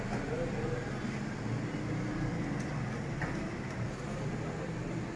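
Steady street background noise, with faint indistinct voices and a couple of small clicks.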